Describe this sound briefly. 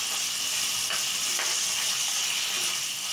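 Chicken strips sizzling steadily in hot oil over high heat in a heavy black pot, with a spatula stirring and scraping them now and then.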